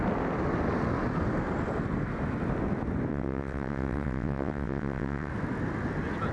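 Steady wind rushing over the microphone of a camera on a moving vehicle, blended with the vehicle's low running and road noise.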